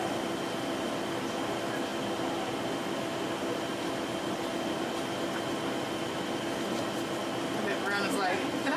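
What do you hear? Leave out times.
A steady machine hum holding a few constant tones.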